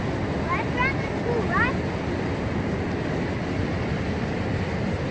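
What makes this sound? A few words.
river rapids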